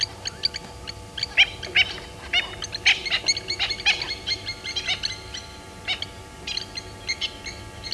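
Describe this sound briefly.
Blacksmith lapwings calling in alarm.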